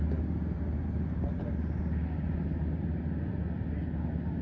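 Small garden tractor engines running as the tractors are driven past, a steady low drone.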